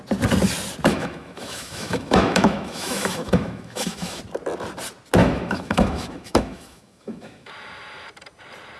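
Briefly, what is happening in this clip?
Hands handling and fitting the plastic dash parts of a Sea-Doo RXT-X/RXP-X 260 gauge cluster: irregular plastic clicks, knocks and rubbing as the cluster's ribbon cable is routed and the housing is pressed into place.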